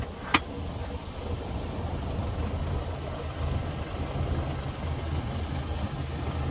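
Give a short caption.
Heavy diesel earthmoving machinery running steadily with a low engine drone.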